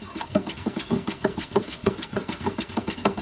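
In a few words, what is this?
stirring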